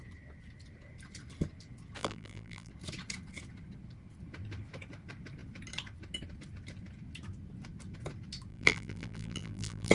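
Eating at a table: a metal fork clicking and scraping against a plate and a salad bowl, with soft chewing. A few sharper clinks come near the end.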